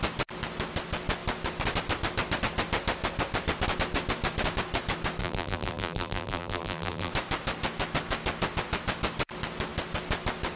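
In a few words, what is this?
bat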